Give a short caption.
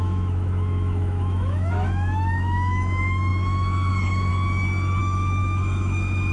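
Federal Q mechanical siren on a 2003 Pierce Dash fire truck.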